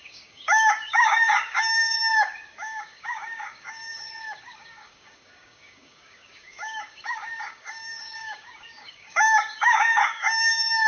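Rooster crowing: a loud cock-a-doodle-doo about a second in and another near the end, with fainter crows between them.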